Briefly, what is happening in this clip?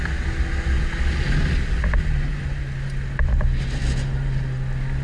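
Mazda2's 1.5-litre four-cylinder heard from inside the cabin, its revs rising and falling as the car is driven hard through corners.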